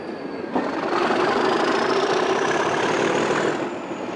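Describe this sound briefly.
Class 37 diesel-electric locomotive's turbocharged English Electric V12 engine working hard as the train pulls away, the throaty exhaust joined by a turbocharger whistle that climbs steadily in pitch, holds high.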